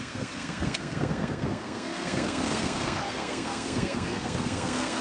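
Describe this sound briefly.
Go-kart engines running as karts lap the track, a steady engine drone that rises and falls as they pass, with people's voices in the background.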